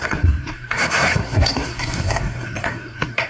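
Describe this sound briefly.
Glass light shade being twisted onto the threaded metal fitting of a ceiling fan light kit by hand, with irregular scraping and rubbing and light clicks of glass against metal.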